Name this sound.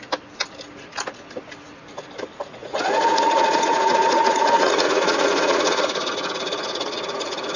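sewing machine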